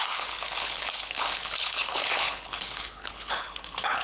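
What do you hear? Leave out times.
Plastic wrapper crinkling and tearing as a sausage is unwrapped by hand.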